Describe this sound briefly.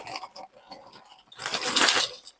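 Hot Cheetos being crushed inside their plastic snack bag: crunching and bag crinkling in several short bursts.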